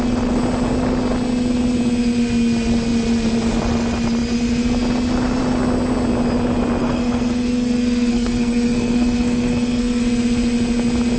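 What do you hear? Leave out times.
Multirotor drone's propellers and motors humming steadily at one constant pitch, heard from the camera on board.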